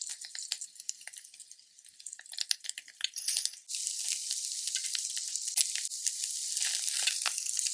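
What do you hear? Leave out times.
Oil sizzling and crackling in a miniature frying pan as tiny battered mushroom pancakes (beoseot-jeon) fry.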